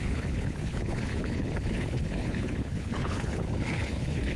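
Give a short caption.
Wind buffeting the microphone of a camera on a mountain bike riding fast down dirt singletrack: a steady, loud low rumble, with tyre and trail noise mixed in.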